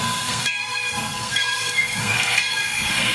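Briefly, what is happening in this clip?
A Baldwin 4-6-2 Pacific steam locomotive moving slowly.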